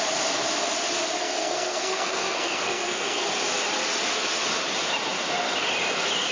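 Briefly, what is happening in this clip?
Keihan 9000-series VVVF electric train pulling out of a station and gathering speed, a steady whine from its traction motors over the running noise of the wheels on the rails.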